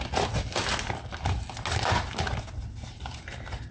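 Paper wrapping around a potted plant crinkling and rustling as it is handled and unwrapped: a run of irregular crackles, the loudest about two seconds in.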